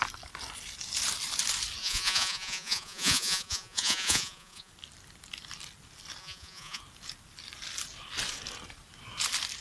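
Dry fallen beech leaves and twigs rustling and crackling in irregular bursts, with small clicks, as a hand works through the leaf litter around porcini mushrooms.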